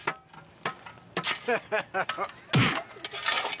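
A few sharp knocks and cracks, then one loud heavy thud about three seconds in, followed by a short rustling scrape. A voice is heard briefly between the knocks and the thud.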